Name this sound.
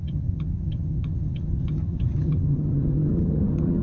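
car engine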